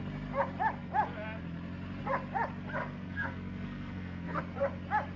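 A dog barking repeatedly, mostly in quick runs of about three barks, over the steady low drone of a car engine running.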